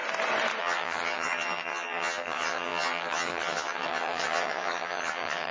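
Crowd applauding: many overlapping hand claps, with voices mixed in.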